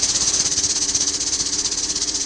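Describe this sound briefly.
A loud, steady hiss with a fast rattling flutter through it, over a low held drone of several tones.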